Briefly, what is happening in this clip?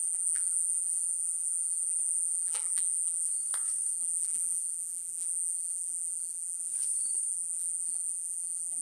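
Crickets chirring steadily at a high pitch, with a fainter, lower insect drone under them. Scattered light clicks and knocks are heard over the top.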